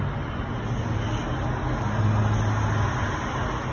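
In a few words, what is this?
diesel locomotive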